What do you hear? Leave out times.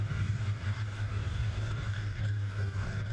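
Two-stroke kart engine heard from the driver's seat, its pitch rising and falling as it accelerates and slows through the corners over a steady low rumble.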